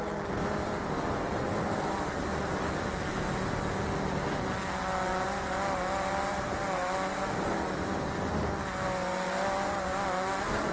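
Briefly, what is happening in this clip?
Cheerson CX-20 quadcopter's four motors and propellers whining steadily in flight, heard close up from the camera it carries.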